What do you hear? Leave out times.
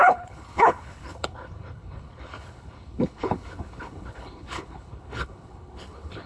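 Samoyed puppy barking in short, sharp bursts.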